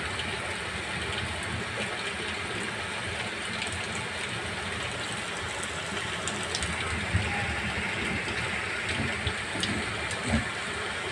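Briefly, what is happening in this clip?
Heavy rain pouring onto paved ground: a steady hiss of falling rain and splashing water.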